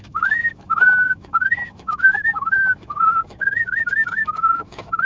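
A man whistling a tune in short notes, many of them sliding upward, with faint clicks underneath.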